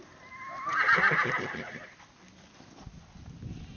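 A horse whinnies for about a second, starting about half a second in: a quavering call that rises in pitch. Hoof steps come from a horse stepping back out of a trailer.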